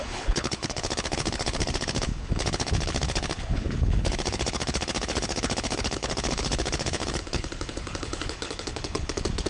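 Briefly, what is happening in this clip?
Paintball markers firing in rapid strings of shots.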